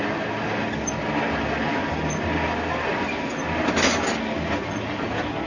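Metal tools clinking at a coal forge as the fire and the heating iron are worked with tongs, with a short run of sharp clinks about three and a half seconds in, over a steady background hiss.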